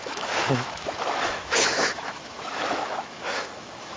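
Small waves washing onto a sandy beach. The water rushes loudest about two seconds in and again near three and a half seconds.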